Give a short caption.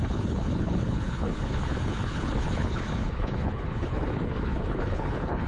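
Steady wind rushing over the microphone of a camera riding on a racing bicycle at about 20 to 30 mph.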